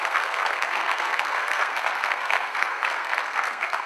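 Audience applauding: many hands clapping in a dense, steady wash that eases slightly near the end.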